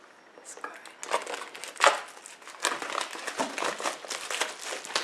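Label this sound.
shrink-wrap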